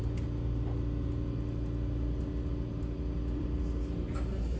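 Suspended monorail car running, heard from inside the front cab: a steady low running hum with a few steady drive tones over it, which stop with a click about four seconds in.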